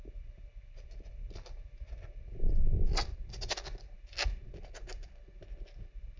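A kitten's claws scratching and pawing at a floor, giving a run of small clicks and scrapes, with a louder burst of rustling and a thump a little after two seconds in.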